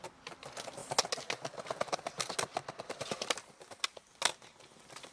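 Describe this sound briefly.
Skateboard rolling: a steady low rumble of the wheels with rapid, irregular clacks and a few sharper knocks.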